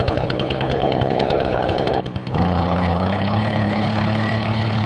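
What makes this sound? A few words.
chainsaw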